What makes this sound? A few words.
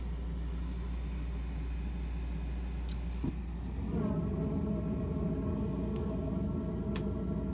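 HVAC motor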